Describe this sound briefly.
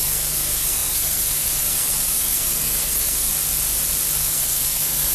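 Steady hiss with a low hum from an old film soundtrack, with no programme sound.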